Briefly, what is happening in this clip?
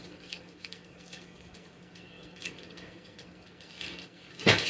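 Manual cold lamination roller being hand-cranked, with faint clicks and rubbing from the crank and rollers over a faint steady hum.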